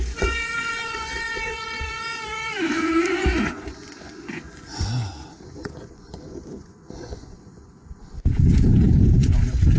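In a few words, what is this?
mountain bike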